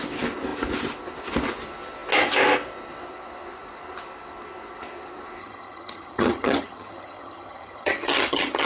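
Hands handling a polyester polo shirt and the stiff cutaway stabilizer backing on its inside: a soft fabric rustle at first, then a few short, separate crinkles and knocks of the backing against the table, with a quick cluster of them near the end.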